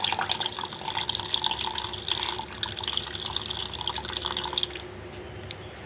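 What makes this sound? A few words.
pouring water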